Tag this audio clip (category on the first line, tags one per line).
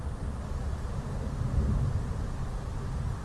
Soundscapes > Nature
natural-soundscape
phenological-recording
nature
alice-holt-forest